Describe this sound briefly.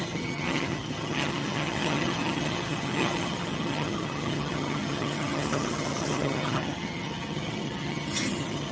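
Gas blowtorch burning steadily, an even low rushing noise.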